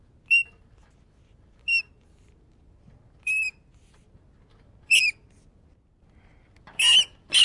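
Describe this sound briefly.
Rat squeaking.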